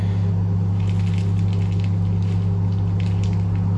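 Carp-bait pellets trickling from a scoop into a solid PVA bag, a few faint light patters, over a steady low hum.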